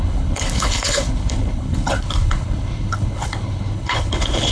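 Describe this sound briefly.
Frozen watermelon sorbet being scraped into icy flakes in a ceramic dish.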